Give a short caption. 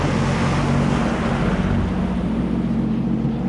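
Sea-Doo GTX 170 jet ski under way, its three-cylinder engine running steadily under the rush of water spray from the hull and jet.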